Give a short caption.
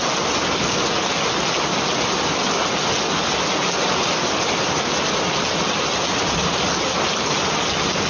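Steady rain falling into a puddle and on leaves: an even hiss of many drops with occasional sharper drips.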